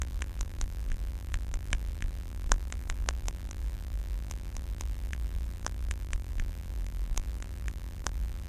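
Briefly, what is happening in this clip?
Fingernails tapping on an LG touch-screen phone's glass while typing a text.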